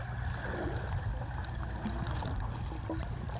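Muffled underwater noise picked up by a submerged camera in a swimming pool: a steady low rumble of churning water with a few faint clicks and bubbles from swimmers moving close by.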